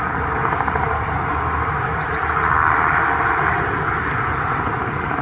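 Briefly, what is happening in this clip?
Distant jet aircraft engine noise.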